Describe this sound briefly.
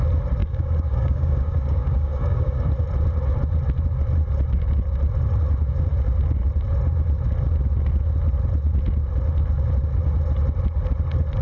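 Loud, steady wind rumble on the handlebar camera's microphone, together with road and tyre vibration, as a road bicycle rolls along asphalt at speed.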